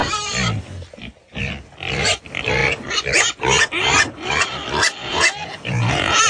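Large boar grunting in a quick run of short grunts, about three a second.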